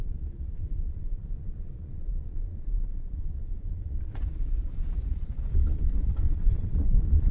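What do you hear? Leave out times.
Road noise inside a moving car: a steady low rumble of tyres on a broken, dusty road surface under repair.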